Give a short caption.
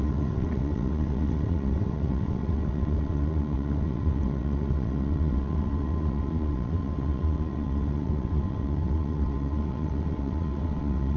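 Boeing 737-700's CFM56-7 jet engines spooling up to takeoff thrust, heard from the cabin over the wing: a whine rising in pitch.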